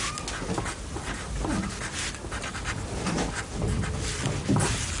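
Pencil writing on squared paper: faint, irregular scratching of the lead across the sheet, with a soft knock about three-quarters of the way through.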